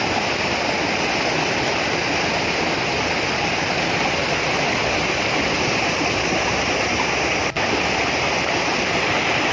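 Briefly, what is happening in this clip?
Shallow rocky stream running over stones: a steady, even rush of water.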